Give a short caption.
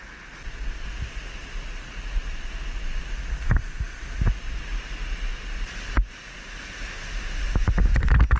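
Steady rush of a mountain-canyon waterfall and stream, with a few sharp knocks along the way.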